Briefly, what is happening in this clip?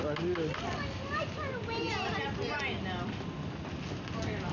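Indistinct chatter and calls of children's and adults' voices.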